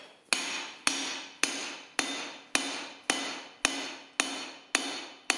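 Hand hammer striking the top of a steel eye drift set in a hot punched hole on a swage block, about two ringing metal blows a second at an even pace. The drift is stretching the punched hole out to the full size of the tool's eye.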